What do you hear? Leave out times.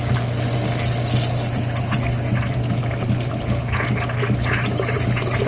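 Flush-valve-fed wall-hung urinal, a Crane Sanitor, flushing.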